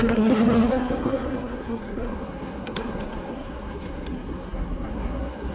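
Honey bees buzzing around an opened hive: a steady colony hum, with a louder, wavering buzz in the first second as bees fly close. A light click about three seconds in.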